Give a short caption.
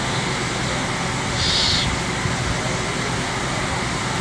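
Steady background hum.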